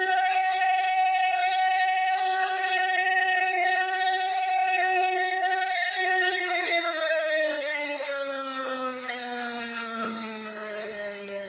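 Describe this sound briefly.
Siren sounding one steady, loud tone.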